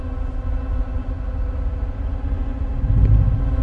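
Low, steady rumbling drone with several held tones over it, the kind of dark ambient score used in horror films; about three seconds in it swells into a deeper low boom.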